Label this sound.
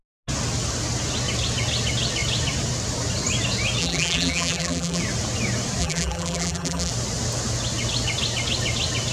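songbird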